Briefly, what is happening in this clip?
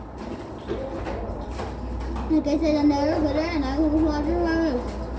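A child's voice, mostly low and indistinct, with soft mouth noises as she sucks at a jelly held in toy finger-hands.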